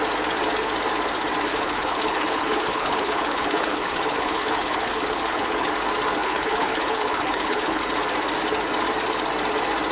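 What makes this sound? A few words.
film projector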